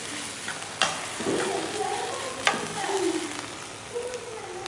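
Leafy greens sizzling in a hot non-stick pan while a metal spoon stirs them, with a steady hiss. The spoon knocks sharply against the pan twice, about a second in and again about two and a half seconds in.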